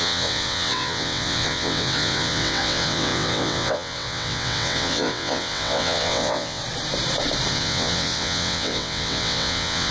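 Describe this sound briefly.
Beef pieces and ginger-garlic paste frying in oil in a metal pot, a steady sizzle, being browned (bhunai) over a medium flame. A slotted metal spatula stirs and scrapes through the meat, knocking against the pot now and then.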